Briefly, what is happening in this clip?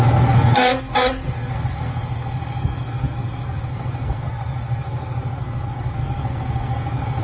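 Diesel fire truck engine idling steadily.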